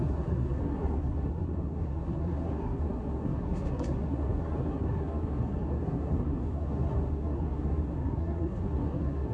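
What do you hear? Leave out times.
Airbus A319 cabin noise in flight: the jet engines and airflow make a steady drone, with a faint steady whine above it. A few light clicks come and go.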